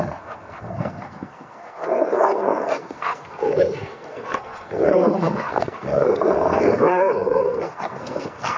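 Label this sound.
dog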